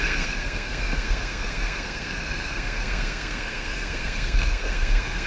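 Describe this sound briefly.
Steady water noise around a kayak on open water, with a few faint clicks and knocks.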